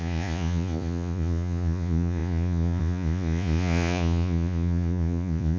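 Steady low rumble of road and engine noise inside a moving car. About three and a half seconds in, an oncoming van passing close by adds a brief whoosh.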